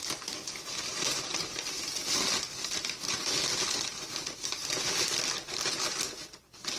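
Crumpled paper packing being rustled and pulled out of a cardboard shipping box: a continuous dense crinkling and crackling, with a brief break near the end.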